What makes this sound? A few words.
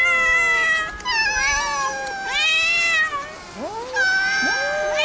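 cat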